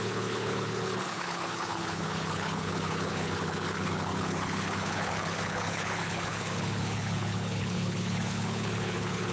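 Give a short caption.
Engines of Toyota off-road SUVs driving through deep mud, mostly at a steady, low engine speed.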